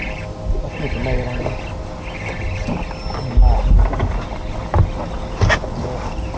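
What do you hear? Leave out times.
A bass boat on the water: waves lapping against the hull under a faint steady whine, with several sharp knocks and low thuds on the boat.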